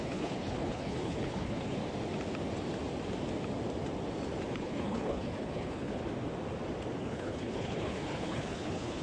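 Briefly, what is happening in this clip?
Ocean surf breaking and foamy wash running up the sand, with steady wind buffeting the microphone.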